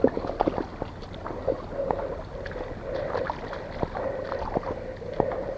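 Footsteps sloshing through a shallow stream: a run of irregular splashes and knocks.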